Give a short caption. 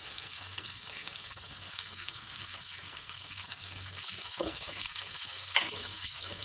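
Marinated chicken pieces sizzling in hot butter and oil in a frying pan, the sizzle growing louder in steps as more pieces go in.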